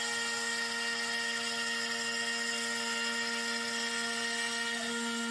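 Spindle of a NymoLabs NBX-5040 CNC router running at 12,000 rpm while its bit takes a light 1/16-inch-deep cut in MDF at 50 inches per minute: a steady whine made of several pitches, getting slightly louder near the end.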